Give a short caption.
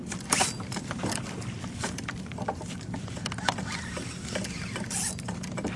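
A spinning reel is being cranked against a fish hooked from a kayak, with water splashing and slapping at the hull.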